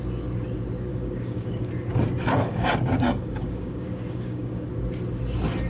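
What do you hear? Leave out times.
Chef's knife slicing raw chicken breast on a cutting board.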